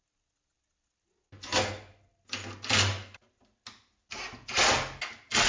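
Cordless drill driving screws in a run of short bursts, about five or six, starting about one and a half seconds in, fixing a metal drawer slide to the cabinet's side panel.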